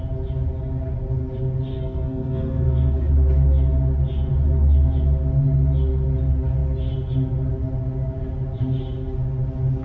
112台灣台北市北投區學園路1號國立臺北藝術大學圖書館 - the sound around the pond
the pipe in water (recorded in a part which above the water)